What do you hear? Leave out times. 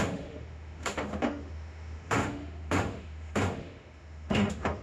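A hatchet striking along a piece of scrap on the bench.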